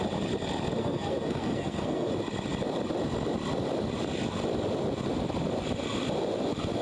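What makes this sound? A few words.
motorcycle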